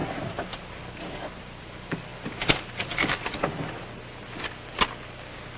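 A few scattered sharp clicks and knocks, like objects and papers handled on a desk, over a steady low hum and hiss from an old television soundtrack. A brief bit of a man's voice opens it.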